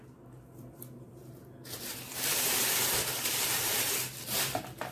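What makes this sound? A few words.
plastic bag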